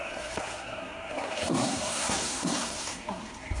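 Soft rustling of ribbon and wrapping paper as a ribbon is pulled off a wrapped gift box, with a few light clicks and a faint steady hum underneath.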